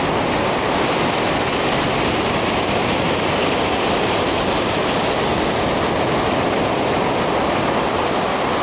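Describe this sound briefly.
Ocean surf breaking on a sandy beach and washing up the shore.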